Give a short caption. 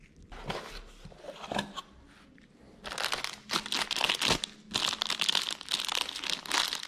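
Clear plastic bags crinkling and rustling as gloved hands unwrap engine valves from their packaging.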